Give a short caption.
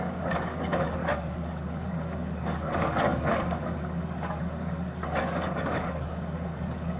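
Tata Hitachi Zaxis 220 excavator's diesel engine running steadily under load as its bucket digs into rocky soil.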